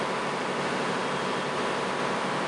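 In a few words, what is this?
diesel engine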